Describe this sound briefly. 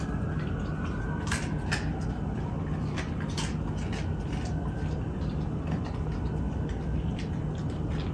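Scattered sharp clicks and ticks of a bull terrier's mouth and jaws as it licks and snaps up the last scraps of a raw quail.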